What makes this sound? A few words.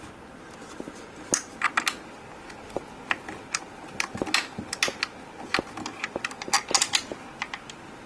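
cordless drill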